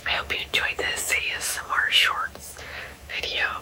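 A woman whispering faintly, in short breathy phrases.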